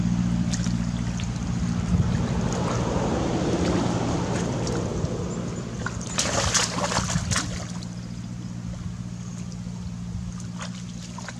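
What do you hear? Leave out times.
Sloshing and splashing of shallow muddy water as someone wades and gropes through it by hand.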